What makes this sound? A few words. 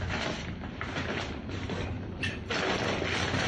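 paper bag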